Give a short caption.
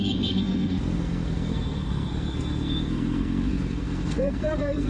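Kawasaki Z900's inline-four engine accelerating through the gears in traffic, its pitch climbing and dropping back again and again with each upshift.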